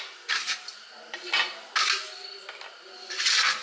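Crisp fried papri wafers being set one by one onto a steel plate: a series of light clatters and crackles, with a longer scrape about three and a half seconds in.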